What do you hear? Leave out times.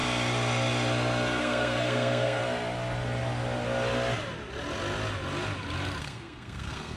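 Small engine of lawn-care power equipment running steadily at high throttle.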